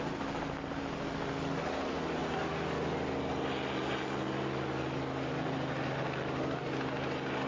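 Light two-blade helicopter flying low overhead, its rotor giving a fast, steady chop.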